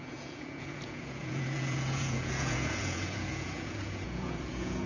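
A motor vehicle running, a low engine hum that grows louder about one and a half seconds in and shifts slightly in pitch.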